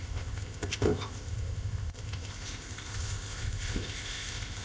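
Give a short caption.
Milk-soaked baguette slices frying in butter in a nonstick pan.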